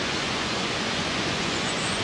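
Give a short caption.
Steady running-water noise, an even hiss with no change in level, with a few faint, high, short bird chirps scattered through it.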